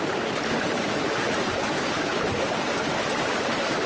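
Steady rushing of a creek mixed with the hiss of pancake batter sizzling on a hot cast iron griddle over a campfire, with a few faint crackles.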